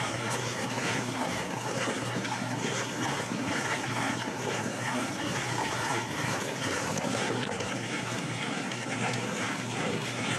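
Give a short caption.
Top-loading washing machine filling: a stream of water pouring from the fill spout into the tub, splashing steadily.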